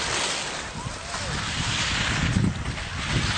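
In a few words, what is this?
skis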